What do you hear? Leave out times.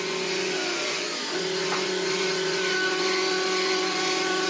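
Power sanding of a wooden handrail blank.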